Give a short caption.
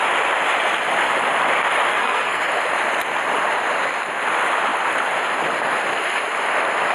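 Sea waves washing over and around shoreline rocks: a steady rushing of surf and moving water.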